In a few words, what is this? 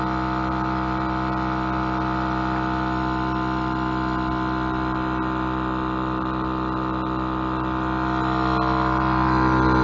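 air compressor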